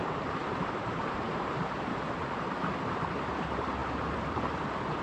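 Mountain stream water rushing over rocks, a steady even hiss.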